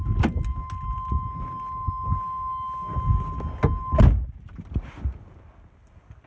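Ice-covered pickup truck door pulled open with a crunching burst, a steady high warning tone sounding in the cab, then the door slammed shut about four seconds in, the tone stopping with it; a few lighter knocks follow.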